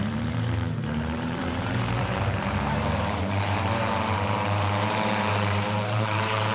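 Engines of several midsize street stock demolition derby cars running and revving at once, loud and steady, their pitch rising and falling.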